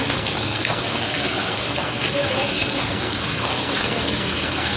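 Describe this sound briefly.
Steady outdoor background noise like trickling water, with an even high hiss.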